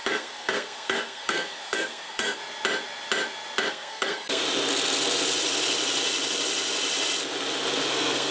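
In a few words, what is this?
belt grinder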